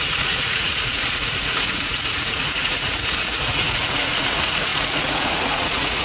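Cevapcici sizzling steadily on the hot grate of an electric steak grill, over the even rush of an electric fan running beside it.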